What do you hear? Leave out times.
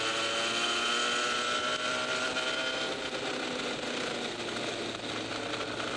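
Two-stroke 125cc TAG kart engine at race speed, its pitch climbing along the straights and dropping into the corners over and over.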